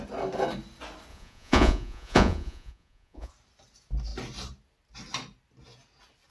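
A bare dirt bike rim scraping and knocking against a sheet-metal blasting cabinet as it is fed in through the side door. Two loud knocks come about one and a half seconds in, then the cabinet door is swung shut and latched with a few more thuds.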